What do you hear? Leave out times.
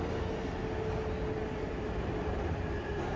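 An R142A subway train running on the rails.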